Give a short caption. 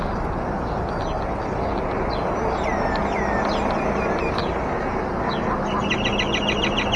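Small birds chirping in scattered short calls.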